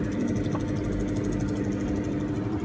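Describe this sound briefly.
Steady low machine hum with several even tones, broken by a few faint clicks.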